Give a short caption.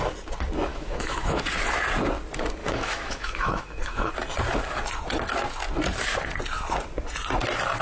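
Shaved ice crunching in rapid, irregular crunches as it is bitten and chewed, with a metal spoon scraping and scooping through the ice in the bowl.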